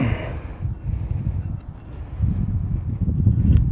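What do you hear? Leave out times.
Metal-detecting pinpointer beeping with a high, rapid pulsed tone as it is held over a target in a dig hole: first in short stutters.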